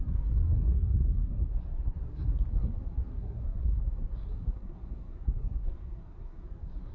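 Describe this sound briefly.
Wind buffeting the microphone.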